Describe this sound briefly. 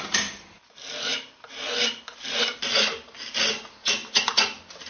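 Freshly restored Peugeot Frères carpenter's drawknife shaving a wooden blank.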